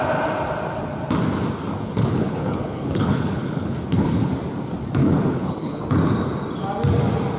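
Basketball being dribbled on a hardwood gym floor, a run of thuds about one or two a second, with short sneaker squeaks from players running on the court.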